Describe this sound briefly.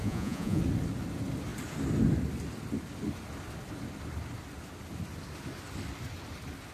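Heavy rain pouring steadily in a thunderstorm, with thunder rumbling low.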